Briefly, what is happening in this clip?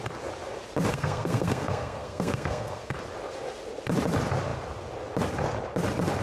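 A 25-shot 25 mm firework barrage firing: a continuous rushing hiss of silver tourbillion spinners, with many sharp bangs and pops from the shots and the red blink breaks, crowded closely together.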